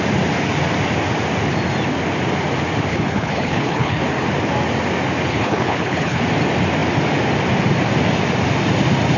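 Ocean surf breaking and washing over a rocky shore: a steady rush of white water.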